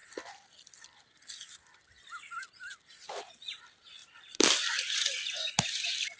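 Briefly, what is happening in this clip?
Birds chirping and tweeting in scattered bursts, with a few brief clicks.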